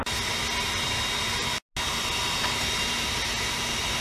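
Steady noise with a faint hum, unbroken except for a brief cut to silence about two seconds in.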